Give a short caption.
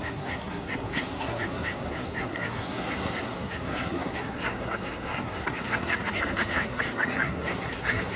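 Mallard ducks quacking in quick repeated series.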